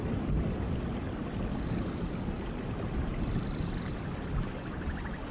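Steady rushing noise like flowing water. A faint, rapid high trill comes in about four and a half seconds in.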